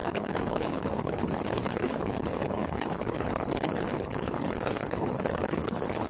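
Steady rushing wind on a bicycle-mounted camera's microphone, mixed with tyre noise on asphalt, while riding at race speed.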